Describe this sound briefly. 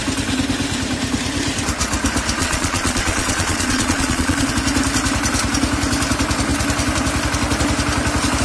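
Kentavr MB 1010DE-6 heavy walk-behind tractor's single-cylinder diesel engine running steadily as the machine drives along, heard from the operator's seat.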